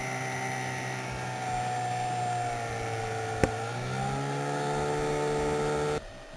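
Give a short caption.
Boat motor running steadily under way.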